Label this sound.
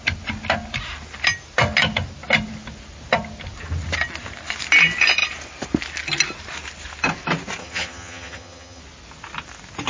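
lug wrench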